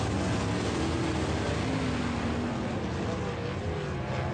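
Winged sprint cars' V8 engines racing hard around a dirt oval, a loud steady pack noise with revs rising and falling, easing slightly near the end as the cars move away.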